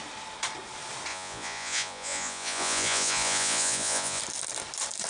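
A shrink-wrapped plastic Blu-ray case being handled: scattered light clicks of the plastic case, then, from about halfway, the plastic shrink wrap crinkling louder as it is picked at.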